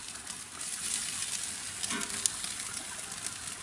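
Denver cut beef steaks sizzling as they sear over hot charcoal on a grill grate: a steady hiss with scattered crackles and pops.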